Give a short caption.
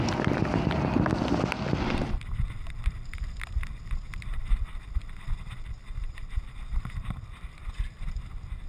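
Cyclocross bike ridden over a wet, rough course, heard from a camera mounted on the bike: tyre and wind noise with frequent knocks and rattles.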